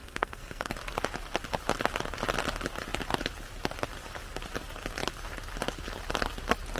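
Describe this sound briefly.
Rain falling on an umbrella overhead.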